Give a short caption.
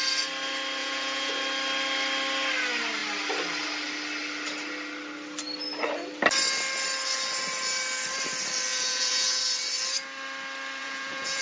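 Table saw motor running with a steady hum.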